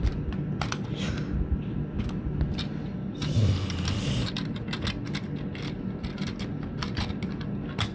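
Irregular plastic clicks and clacks of an Optimus Prime Transformers toy's parts being folded and snapped into place by hand as it is transformed. There is a brief rustle about three and a half seconds in, and the sharpest clacks come near the end.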